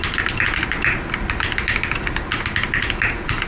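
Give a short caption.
Continuous fast typing on a GK64XS mechanical keyboard fitted with Meteor White linear switches lubed with Krytox GPL 205g0, in a CNC metal alloy case: a dense run of keystroke clacks.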